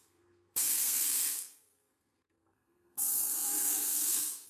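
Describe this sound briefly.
Sauber Brilliance steam cleaner letting out steam in three hissing bursts.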